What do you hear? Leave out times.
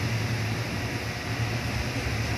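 Steady low hum and even hiss of room noise, with no distinct events.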